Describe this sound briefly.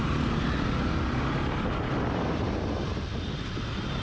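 Motorcycle engine revving up and falling back repeatedly through the gears, with wind on the microphone. Traffic horns honk around it several times.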